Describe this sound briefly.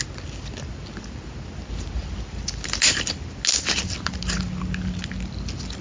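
Hands handling plastic slime cases and glossy slime: sharp clicks of plastic lids and cases, with short spells of sticky tearing and crackling as the slime is pulled out and stretched.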